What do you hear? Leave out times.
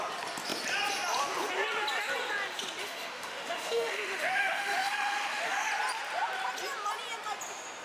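Live game sound in a basketball gym: a basketball bouncing on the court amid the voices of players and spectators.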